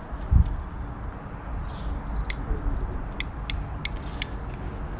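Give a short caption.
A wire connector being pushed on and crimped with pliers, heard as a series of sharp clicks.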